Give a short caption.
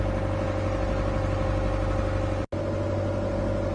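A boat engine running steadily at constant speed.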